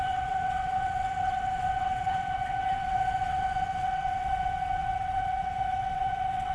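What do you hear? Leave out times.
Diesel-electric locomotive moving slowly in reverse with its train: a low engine rumble under a steady high-pitched whine held without a break.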